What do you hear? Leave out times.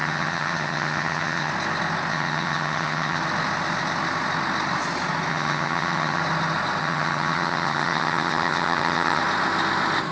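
Komatsu WA500-3 wheel loader's six-cylinder diesel engine running steadily.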